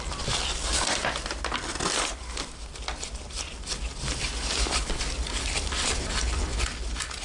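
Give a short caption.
Hands working on the metal parts of an opened vintage Wahl hair clipper: scratching, scraping and small clicks as a screwdriver works the blade screws and the blade is taken off, with crinkling paper and a few sharper knocks as parts are set down.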